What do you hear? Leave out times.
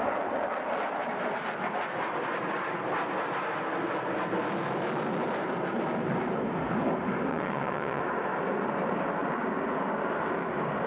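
Twin jet engines of a MiG-29 Fulcrum fighter roaring steadily overhead during a display flight.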